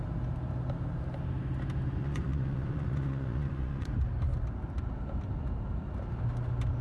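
Inside the cab of a 2015 Chevrolet Silverado 3500 with its 6.6-litre Duramax V8 turbodiesel driving at about 2,000 rpm, in third gear as the driver believes, with road rumble. The engine hum is steady, eases for a couple of seconds past the middle, then comes back. There is one thump about four seconds in.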